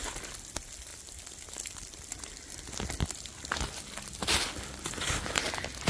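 Footsteps crunching and rustling at an uneven pace, sparse at first and with several louder crunches in the second half.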